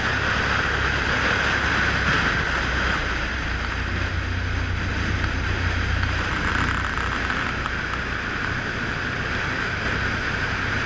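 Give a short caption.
Suzuki V-Strom motorcycle cruising at steady highway speed: a steady rush of wind noise over a low V-twin engine hum.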